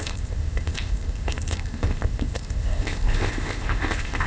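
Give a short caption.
A man chewing a mouthful of spaghetti and sausage Alfredo, close to the microphone: faint chewing with scattered small mouth clicks.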